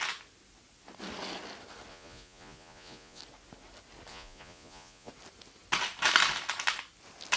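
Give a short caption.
Stiff fabric panels of a backpack being handled and clipped together, rustling and crinkling in several short bursts, with small clicks in between.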